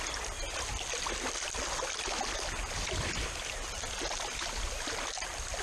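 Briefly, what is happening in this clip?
Wind on the microphone as a steady low rumble, with small waves lapping and splashing against the rocky lake shore in irregular little splashes and clicks.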